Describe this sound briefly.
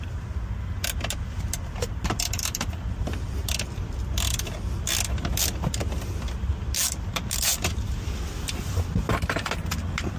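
Clicks and clinks of a socket ratchet and loose tools.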